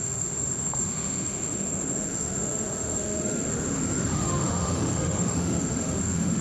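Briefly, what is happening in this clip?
Steady high-pitched drone of insects.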